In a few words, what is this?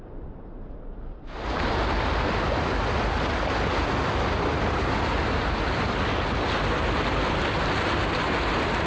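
ocean waves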